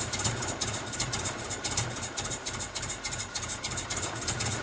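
Pickup truck engine idling roughly and unevenly on wood gas from a homemade gasifier, with a pulsing, irregular beat. The owner feels it is starving for air.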